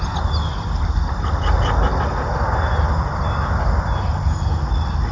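Outdoor rural ambience: a steady high insect trill, a few short faint bird chirps, and a low rumble underneath.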